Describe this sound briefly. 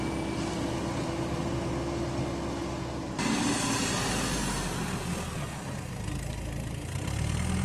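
Backhoe loader's diesel engine running under a steady wash of noise.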